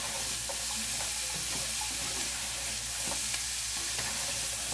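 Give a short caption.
Crab pieces sizzling in a hot frying pan while a wooden spoon stirs and turns them, with a steady hiss and scattered sharp knocks and clicks of shells and spoon against the pan.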